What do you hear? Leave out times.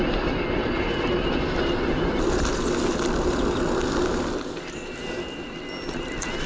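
Mountain bike riding along a gravel and dirt path.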